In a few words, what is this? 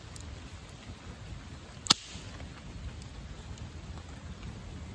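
campfire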